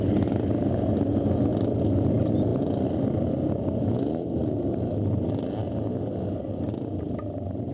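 1926 Excelsior Super X V-twin motorcycle engine running at a steady idle close by, a dense low pulsing sound that gradually gets quieter over the second half.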